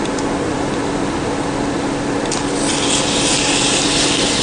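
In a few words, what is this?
room tone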